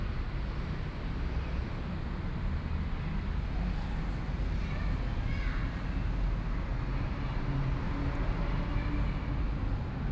Beitou, Taipei - MRT train
MRT trains through, Sony PCM D50 + Soundman OKM II